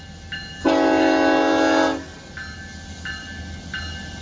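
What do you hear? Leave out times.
Air horn of a Florida East Coast freight locomotive sounding for a grade crossing.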